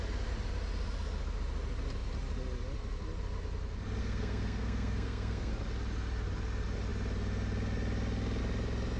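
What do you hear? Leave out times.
Honda Africa Twin's 1084 cc parallel-twin engine running under way, heard from the rider's seat over a steady haze of wind and wet-road noise.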